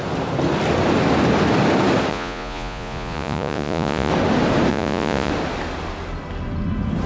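Water churning and rushing in an indoor static rowing tank as the oar blades pull through it, swelling and easing in surges with the strokes.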